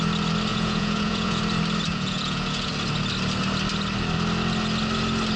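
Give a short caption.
Polaris RZR side-by-side's engine running steadily as it climbs a gravel road, its pitch rising and falling a little with the throttle, over a steady rush of tyre and wind noise.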